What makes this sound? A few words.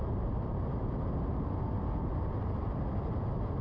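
car engine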